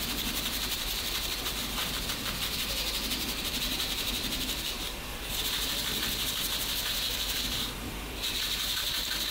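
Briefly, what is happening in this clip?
Fingers scratching and rubbing through hair on the scalp during a head massage.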